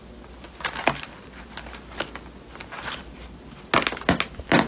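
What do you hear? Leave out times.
Tape-covered paper squishies crinkling and crackling as they are handled: scattered sharp crackles.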